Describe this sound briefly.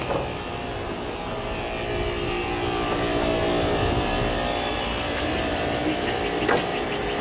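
A distant machine running.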